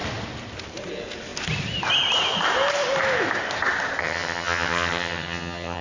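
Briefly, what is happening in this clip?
A volleyball is struck and bounces again and again on a wooden gym floor. Children's voices shout in the large hall, and several short high squeaks are heard.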